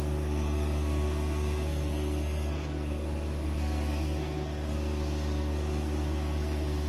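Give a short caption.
An excavator's diesel engine running steadily under work.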